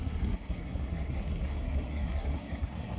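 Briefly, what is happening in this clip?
Diesel engines of Alexander Dennis Enviro200 single-deck buses running as they manoeuvre and pull across a bus station, a steady low rumble throughout. Several short air-brake hisses break in.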